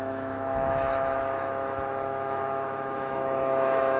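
Light aircraft engine and propeller droning steadily overhead, growing louder near the end as the plane comes closer.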